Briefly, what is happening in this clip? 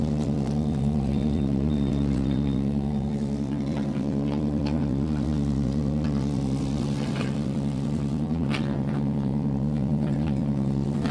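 Yanmar mini excavator's diesel engine running at a steady pitch while digging, with scattered sharp clicks and knocks from the machine.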